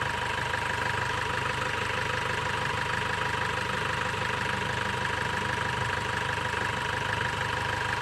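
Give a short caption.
Mahindra Xylo engine idling steadily, heard up close in the engine bay, with a constant high-pitched whine over the running.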